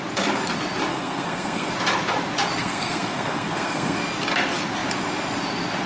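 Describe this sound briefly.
Kitchen shears snipping through cooked lobster shell, a handful of short sharp clicks and cracks, over a steady hum of street traffic.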